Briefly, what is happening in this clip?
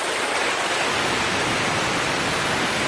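Steam-cleaner nozzle blasting a steady, loud hiss of steam onto a motorcycle windscreen to soften and lift its protective plastic film.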